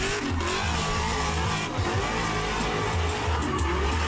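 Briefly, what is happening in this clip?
Pontiac G8 sedan doing donuts.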